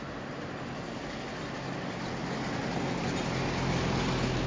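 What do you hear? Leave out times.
Jet engines of a landing Boeing 737-800 (CFM56 turbofans).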